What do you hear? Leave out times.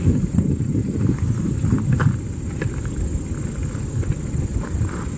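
Open-country outdoor ambience: an uneven low rumble on the microphone with a few faint scattered clicks, over a steady thin high-pitched tone.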